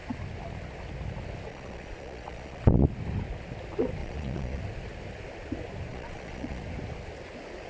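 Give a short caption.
River water flowing steadily.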